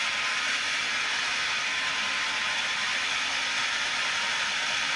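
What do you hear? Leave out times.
Large log bandsaw mill running steadily: a continuous high-pitched whine and hiss with no breaks.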